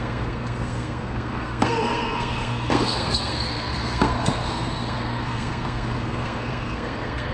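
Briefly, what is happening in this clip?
Tennis play on an indoor hard court: a few sharp racket strikes on the ball, spaced irregularly, with short squeaks of tennis shoes sliding on the court, over a steady low hum.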